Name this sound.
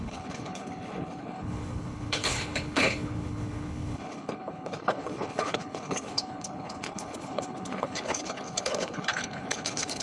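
work light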